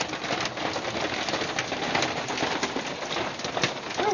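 Hail pelting the roof of a 2004 Lance 1025 truck camper, a dense, steady clatter of many small impacts heard from inside the camper.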